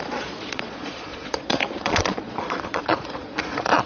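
A phone being handled and set back into its stand: a scatter of light clicks and knocks, more of them in the second half.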